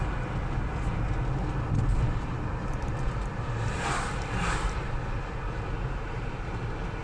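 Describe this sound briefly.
Road and engine noise heard from inside a moving car's cabin: a steady low rumble.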